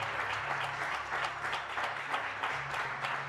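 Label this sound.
applause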